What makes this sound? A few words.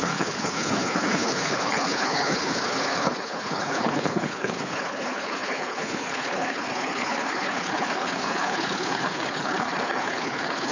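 thresher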